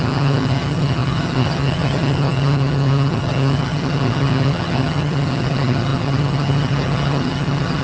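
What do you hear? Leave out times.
Align M480 multirotor's electric motors and propellers buzzing steadily in flight, heard from the onboard camera.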